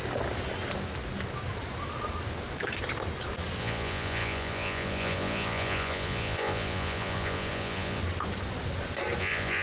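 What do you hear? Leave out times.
Boiled pig skin and ears being lifted with metal tongs and dropped into a plastic basin of ice water: a few scattered splashes and clicks.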